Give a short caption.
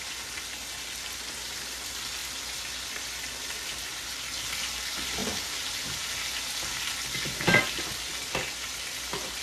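Beef chuck roast searing in olive oil in a Dutch oven, a steady sizzle. Over it come occasional light knocks of a spoon stirring a pot on the back burner.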